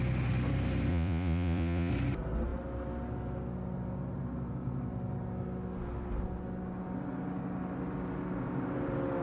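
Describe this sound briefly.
Volvo TD61ACE six-cylinder turbo-diesel engine of an Åkerman H7Mc wheel excavator running steadily as the machine maneuvers.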